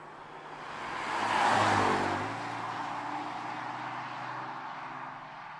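BMW M4 Convertible's twin-turbo straight-six passing at speed. Engine and tyre noise swell to a peak about two seconds in, then the engine note drops in pitch and fades as the car pulls away. The sound cuts off abruptly near the end.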